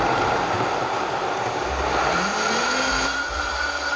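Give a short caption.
Countertop blender puréeing roasted butternut squash with milk.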